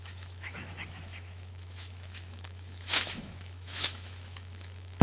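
Steady low electrical hum on an open audio line, with two brief hissing noises about three and four seconds in and a sharp knock near the end.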